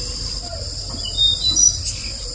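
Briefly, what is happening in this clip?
Steady high-pitched drone of insects in the forest.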